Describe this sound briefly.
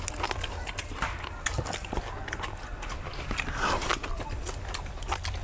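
Close-up mouth sounds of people eating grilled meat and raw vegetables: chewing and lip smacking heard as a run of irregular clicks over a low steady hum.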